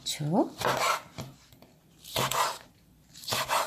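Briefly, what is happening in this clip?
Kitchen knife chopping green chili peppers on a wooden cutting board.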